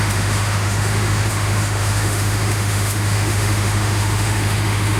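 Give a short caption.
Russian-built tractor's engine running steadily under load with a constant low drone, heard from inside the cab while it pulls a Krone twin-rotor rotary hay rake.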